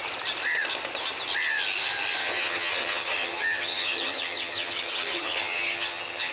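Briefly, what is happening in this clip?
Flock of flamingos calling: a constant goose-like honking and chatter from many birds at once.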